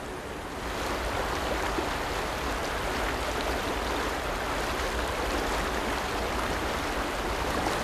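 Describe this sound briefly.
Rushing river water with wind buffeting the microphone.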